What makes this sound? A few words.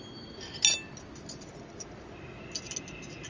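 hand bell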